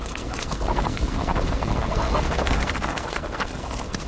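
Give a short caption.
Irregular footsteps on rough ground, over a steady low rumble.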